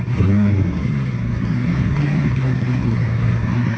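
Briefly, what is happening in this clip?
Twin-turbo Coyote V8 in a Ford Mustang drag car revving hard.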